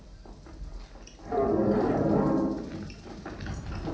cologne, deutz mülheimer str, gebäude, visual sound festival, michael vorfeld - koeln, deutz mülheimer str, gebäude 9, visual sound festival, die schrauber
soundmap nrw: social ambiences/ listen to the people - in & outdoor nearfield recordings